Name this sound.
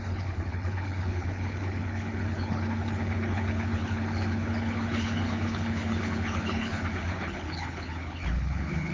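diesel engine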